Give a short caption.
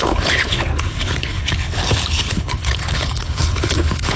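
Cardboard and clear plastic webcam packaging crinkling and rustling as it is handled and pulled apart.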